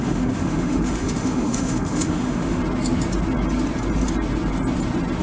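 A steady low hum and rumble, even in level throughout, with a few faint ticks above it.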